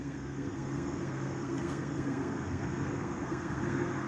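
Road traffic: cars passing on a multi-lane city road below, with a steady low hum under the tyre and engine noise.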